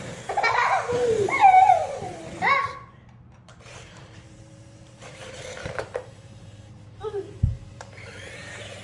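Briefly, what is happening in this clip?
Children talking and laughing in short bursts, over a low steady hum.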